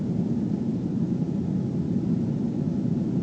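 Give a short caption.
Steady cabin noise inside an Airbus A320 airliner on approach: a dense low rumble of the engines and the airflow over the fuselage.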